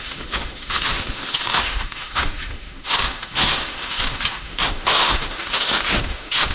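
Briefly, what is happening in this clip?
Hikers' footsteps on a forest trail.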